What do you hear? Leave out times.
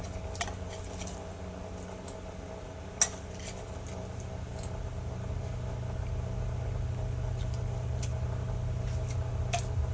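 A steady low rumbling hum, with scattered short clicks of a metal spoon against a stainless steel pot.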